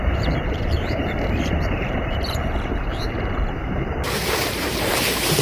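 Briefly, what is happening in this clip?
Heavy water splashing and churning as people surge through waist-deep river water, over a low rumble.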